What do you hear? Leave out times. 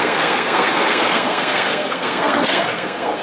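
Running sound inside a Chiba Urban Monorail 1000 series car, a suspended monorail on rubber tyres: a steady rushing noise.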